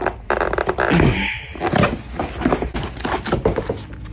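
Cardboard boxes and paper packing rustled, crinkled and torn while parts are unpacked from a shipping carton, with two louder knocks about a second and two seconds in.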